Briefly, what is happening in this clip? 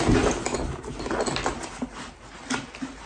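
A packed North Face Borealis backpack being handled and closed up.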